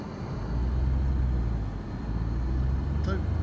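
A motor vehicle's engine running with a steady low drone that strengthens about half a second in, as the vehicle drives on. A man's voice comes in near the end.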